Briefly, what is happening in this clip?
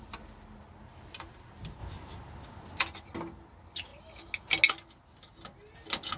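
Scattered light clicks and knocks of a 1968 Dodge Charger's metal engine fan and pulley being handled and worked onto the water pump hub behind the radiator.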